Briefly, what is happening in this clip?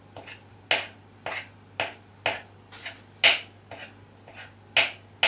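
Kitchen knife slicing cold butter into pieces over flour.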